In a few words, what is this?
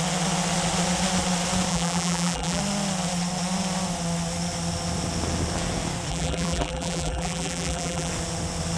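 quadcopter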